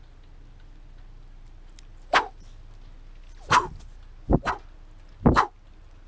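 A dog barking: sharp single barks beginning about two seconds in, roughly a second apart, two of them coming as quick double barks.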